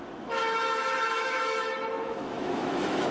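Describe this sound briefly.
Diesel train approaching.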